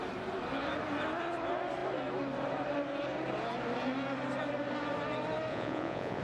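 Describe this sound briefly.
Autocross race car engines on a dirt track, revving up and down repeatedly as the cars accelerate and lift through the corners.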